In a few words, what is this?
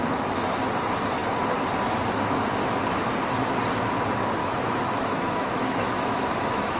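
bicycle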